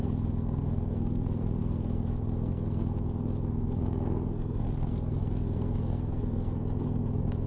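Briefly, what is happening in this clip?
Harley-Davidson Street Glide's V-twin engine running steadily at highway cruising speed.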